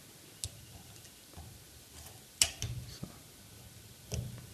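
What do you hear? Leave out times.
A handful of short, separate clicks and scrapes as fingers work the preload O-rings off a motocross shock absorber's piston.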